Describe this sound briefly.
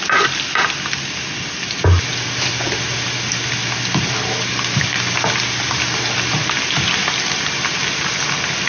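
Sliced garlic sizzling steadily as it fries in hot oil in a pan while being stirred with a spatula.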